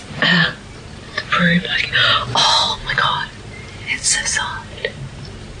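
A woman's breathy whispers and gasps, in short scattered bursts, with one brief click about two and a half seconds in.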